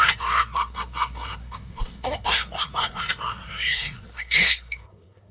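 A person laughing hard: a fast run of high-pitched ha's that stops about five seconds in, over a steady low hum.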